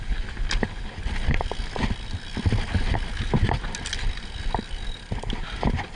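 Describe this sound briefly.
Giant Trance Advanced full-suspension mountain bike descending rough dirt singletrack at speed: irregular clattering knocks and clicks from the chain, suspension and frame as the wheels hit roots and bumps, over a steady low rumble of the tyres on the dirt.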